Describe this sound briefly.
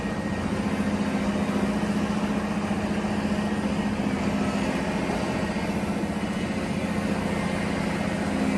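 Volvo EC700 large crawler excavator's diesel engine running steadily, with a deep drone.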